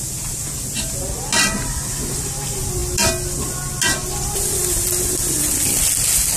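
Cashew nuts frying in hot oil in a wok: a faint sizzle that grows louder about two-thirds of the way in. Earlier come three sharp clinks, the middle one loudest.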